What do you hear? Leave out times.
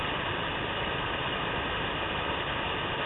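Whitewater rapid rushing over a river drop: a steady, unbroken wash of churning water.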